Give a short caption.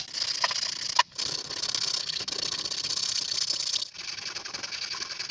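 Mini rotary grinder with a small cutting disc cutting through a strip of gas-lighter plastic.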